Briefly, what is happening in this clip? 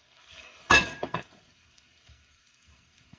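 A metal spoon scraping and clinking against a pan and plate as crumbly semolina halwa is scooped and served, in a few separate bouts.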